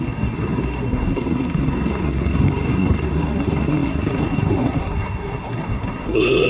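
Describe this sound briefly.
Royal Enfield Classic 350's single-cylinder engine running while riding, with steady wind noise on the phone microphone and a few louder swells.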